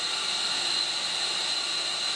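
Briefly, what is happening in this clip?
Irrigation pump station's vertical electric pump motor running at low speed on its variable-frequency drive, a steady machine drone with a high-pitched whine. The pump is in fill mode, slowly ramping up as it builds pressure in the golf-course lines.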